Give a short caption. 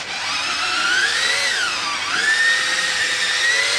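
Electric drill boring a hole through a piece of car tyre.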